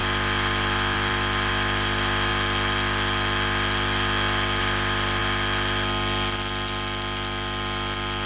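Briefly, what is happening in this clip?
A loud, unchanging hum over a steady hiss, with several fixed pitches held throughout. It is a constant machine or electrical background noise.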